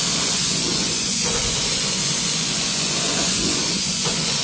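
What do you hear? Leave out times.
Hot water extraction carpet wand working the carpet: the extractor's vacuum runs with a steady low hum.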